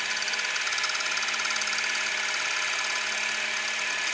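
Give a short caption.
TOS FN20 milling machine spindle running while its cutter mills half-inch stainless steel plate.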